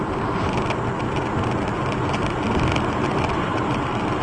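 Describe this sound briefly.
Steady engine and tyre noise of a car driving, heard from inside the cabin.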